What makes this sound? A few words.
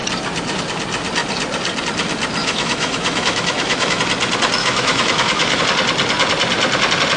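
sound effect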